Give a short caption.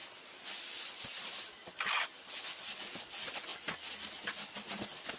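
Dry hay rustling in repeated swishes as it is gathered and stamped down into a wooden crate for baling, with scattered sharp knocks.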